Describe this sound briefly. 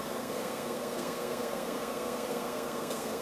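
Steady low hiss of room tone, with a faint constant tone and no clear events.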